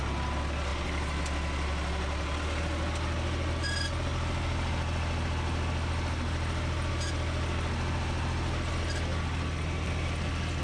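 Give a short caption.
UTB 445 tractor's diesel engine running, heard from inside the cab.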